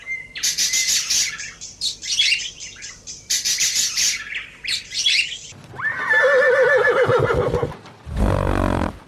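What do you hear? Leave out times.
A series of different animal calls. Shrill, high-pitched calls come first.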